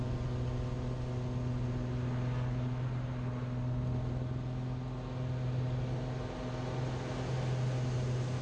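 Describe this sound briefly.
Aerobatic plane's engine running steadily, heard from inside the cockpit as a loud, constant drone with wind noise.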